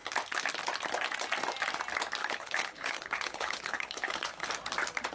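Crowd applauding: many hands clapping at once, quick and uneven.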